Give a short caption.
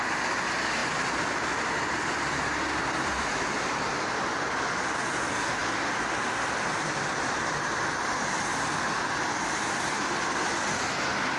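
Steady city street traffic: cars and vans passing on a wet road, a continuous hiss of tyres on wet asphalt under engine noise.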